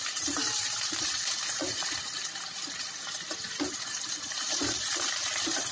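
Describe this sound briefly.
Chopped onions, garlic and ginger sizzling in hot oil in a stainless steel pot while a spoon stirs them, with scattered clinks and scrapes against the pot.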